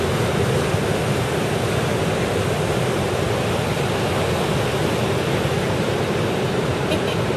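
Ocean surf breaking along the shore: a steady, even rush of noise with no gaps between waves.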